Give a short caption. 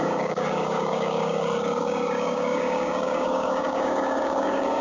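Small gas engine of a motorized bike running steadily under way, its pitch rising slowly as the bike gathers speed.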